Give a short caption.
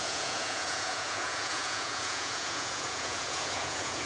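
Jet engines of a Jet2 Boeing 737 airliner moving past at close range on the ground: a loud, steady rushing noise that holds the same level throughout.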